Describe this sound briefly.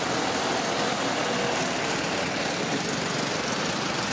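An engine running with a steady drone that holds an even level throughout.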